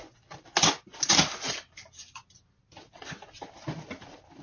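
Cardboard snack box being torn open by hand: a series of short tearing and scraping strokes, the loudest between about one and two seconds in, then a brief pause and smaller rips.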